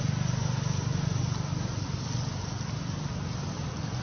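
A motor engine running steadily: a low, even rumble with a faint hiss above it.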